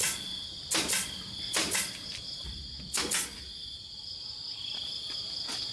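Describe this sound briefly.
Pneumatic nail gun firing nails into wooden boards: about twenty sharp shots in quick clusters of two to five.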